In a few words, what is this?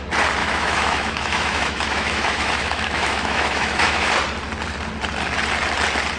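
plastic bag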